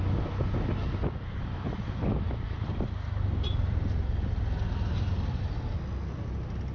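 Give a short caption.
Auto-rickshaw (tuk-tuk) ride heard from inside the cabin: the small engine running steadily under road and traffic noise.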